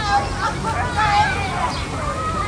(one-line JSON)
{"title": "Brooklyn Pool", "date": "2010-07-19 00:06:00", "description": "Public Pool Brooklyn, NY (Fort Greene USA 94 degrees farenheit", "latitude": "40.69", "longitude": "-73.97", "altitude": "22", "timezone": "America/New_York"}